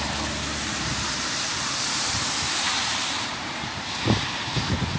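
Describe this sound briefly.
Steady hiss of rain on a wet street.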